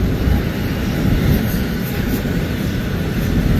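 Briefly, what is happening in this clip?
Steady whine and hum of airport apron machinery around a parked Boeing 737-800 during boarding, with an uneven low rumble underneath.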